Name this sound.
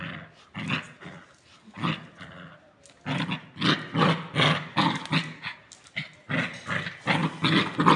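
puppy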